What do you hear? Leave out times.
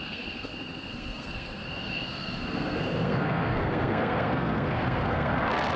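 F-15J Eagle fighter jets' engines running: a steady high whine over a low rumble.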